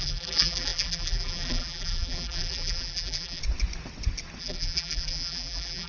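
Baitcasting reel being cranked to wind in line: one sharp click about half a second in, then light, fairly regular ticking from the reel as the handle turns, over faint low handling rumble.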